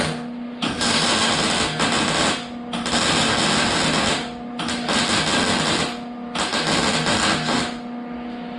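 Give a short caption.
MIG welder laying short beads on an exhaust muffler.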